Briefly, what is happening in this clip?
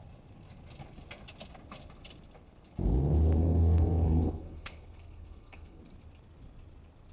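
Homemade tractor's old Dacia four-cylinder petrol engine running steadily, with scattered light clicks and rattles.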